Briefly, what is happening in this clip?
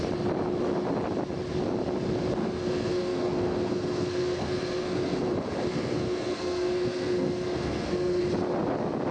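Airbus A330-200 airliner taxiing close by, its turbofan engines running at low power with a steady drone and a held tone. Wind buffets the microphone now and then.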